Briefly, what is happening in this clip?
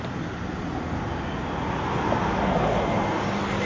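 Steady street traffic noise.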